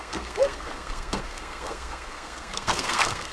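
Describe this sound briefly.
Water splashing and sloshing around a bamboo raft in a shallow stream.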